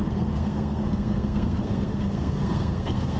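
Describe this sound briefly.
Dirt-track race car's engine running at low, steady revs, heard from inside the cockpit as the car rolls slowly in a line of cars.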